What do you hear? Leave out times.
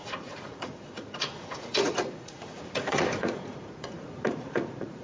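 Hand ratchet clicking in short, irregular strokes as the radiator's top mounting bolts are loosened.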